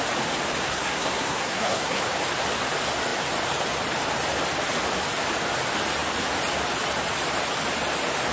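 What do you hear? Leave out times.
Water pouring from inlet pipes into concrete trout raceways, a steady splashing rush that runs on without change.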